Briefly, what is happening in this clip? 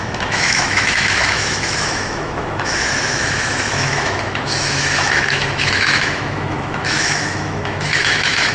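Toy remote-control stunt car's small electric motor and plastic gears whirring in short bursts as it drives.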